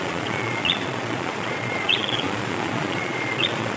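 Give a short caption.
Steady rush of a shallow stream flowing over rocks.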